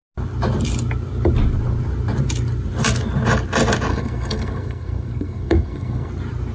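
A tortoise digging its nest hole with its hind legs: scattered clicks and scrapes of pebbles and gritty soil, the sharpest about three seconds in, over a steady low hum.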